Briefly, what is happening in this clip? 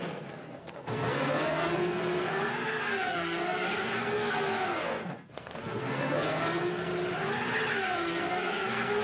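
Car engine revving, its pitch wavering up and down, while the tyres skid as the car spins on ice.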